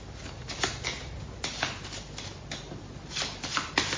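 A small deck of affirmation mini cards being shuffled by hand: soft, irregular clusters of card-edge clicks and flutters.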